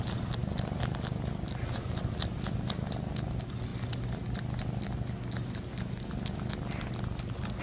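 Cat purring steadily, with many quick sharp clicks from its mouth and tongue as it licks.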